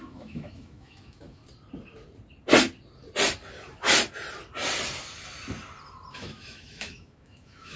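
A person blowing hard out of the mouth: three short, sharp breathy blasts about two-thirds of a second apart, then a longer hiss about a second later, with fainter puffs near the end. These are typical of a healer's blowing during a cleansing ritual.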